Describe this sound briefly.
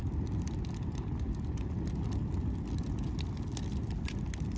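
Wood fire burning on a fire grate behind a metal windscreen.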